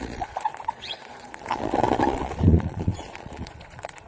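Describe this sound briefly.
Parakeets feeding in a flock give short, scattered squeaky calls.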